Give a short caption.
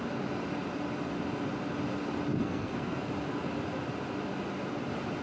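Electric commuter train rolling slowly, heard from beside its side: a steady rumble with a held hum.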